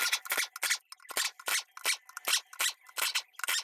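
Rapid, rhythmic scraping strokes of a hand tool against the aluminium case of a Toyota CVT transmission, about three to four strokes a second, with a brief pause about a second in.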